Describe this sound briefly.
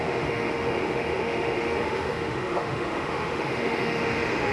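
Electric stand mixer running steadily, a constant motor hum and whir as its beater creams butter, sugar and eggs in a steel bowl.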